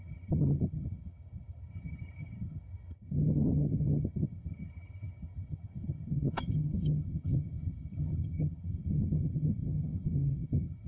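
Wind buffeting the microphone in gusts, with one sharp crack of a golf club striking a ball off the tee about six seconds in.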